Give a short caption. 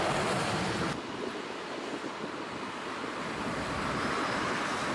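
Road vehicle noise: an engine running with tyre and road rumble, its pitch rising and falling.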